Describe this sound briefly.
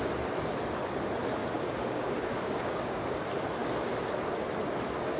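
Shallow river running steadily over and around rocks: an even rushing of flowing water.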